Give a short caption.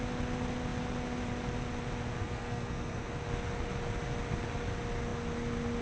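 Onboard sound of a radio-controlled model plane in flight.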